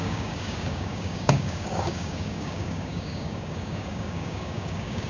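Steady low background hum with a single sharp click about one and a half seconds in, from parts being handled during a diesel fuel filter change.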